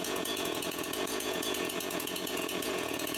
Sound effects > Other mechanisms, engines, machines
Worn-out two-stroke chainsaw starting, idling and free-revving. (LQ VERSION)
An old-ish two-stroke chainsaw starting, free-revving, idling, etc. The sound came out bad in my opinion, i did not realise the muffler was pointing at the microphone and so each combustion caused audio dropouts. I can not re-record the saw as while troubleshooting it after recording the connecting rod gave out. This is the UNPROCESSED, LQ version. There is also a processed version.
chainsaw, engine, idle, motor, rev, saw, start, two-cycle, two-stroke, twostroke